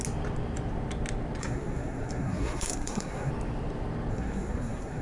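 Spiny king crab leg shell crackling and snapping as it is pried apart by hand to get at the meat: a scatter of sharp cracks, the loudest about three seconds in.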